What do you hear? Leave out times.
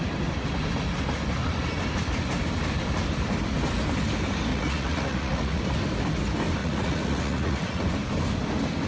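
Freight train cars, boxcars and covered hoppers, rolling past.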